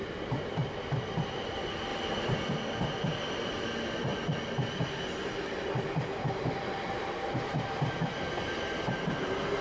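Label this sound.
train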